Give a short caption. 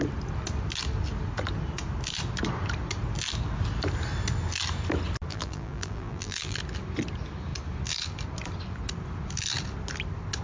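Cleaver chopping chunks off a raw sweet potato held in the hand.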